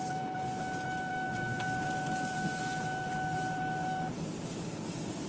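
Car interior at low speed: steady engine and road rumble in the cabin. A single steady high tone holds for about five seconds over it and then cuts off suddenly.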